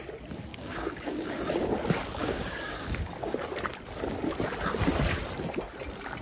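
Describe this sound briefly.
Shallow river water rushing and splashing around a wading angler, with wind noise on the microphone and short knocks.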